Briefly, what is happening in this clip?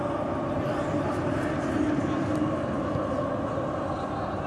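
Live match sound from a football pitch with empty stands: a steady hum of ambience with faint, distant players' voices and a few soft knocks.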